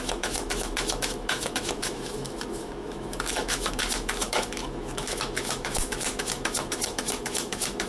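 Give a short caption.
A deck of tarot cards being shuffled by hand: runs of rapid papery clicking as the cards flick against each other, broken by short pauses, with a few louder knocks.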